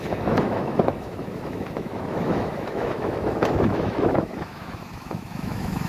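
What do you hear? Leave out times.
Wind buffeting the microphone of a moving motorcycle, with the engine and road noise underneath.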